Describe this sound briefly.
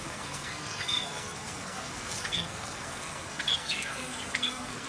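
Budgerigars chirping.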